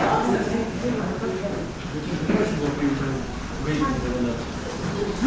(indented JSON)
{
  "title": "Lithuania, in soviet cars museum",
  "date": "2019-10-26 10:40:00",
  "description": "there's old soviet cars museum near Moletai in Lithuania. the cars from it were used in \"Chernobyl\" series.",
  "latitude": "55.12",
  "longitude": "25.33",
  "altitude": "197",
  "timezone": "Europe/Vilnius"
}